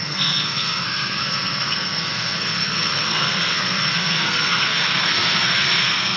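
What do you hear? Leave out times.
Woodland evening ambience.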